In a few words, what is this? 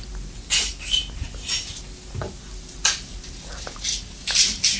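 handling noise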